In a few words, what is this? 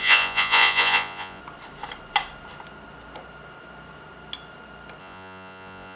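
milling machine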